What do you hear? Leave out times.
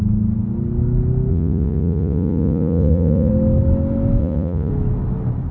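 2023 Mazda CX-50's 2.5-litre turbocharged inline-four accelerating, heard from inside the cabin, its tone rising steadily in pitch.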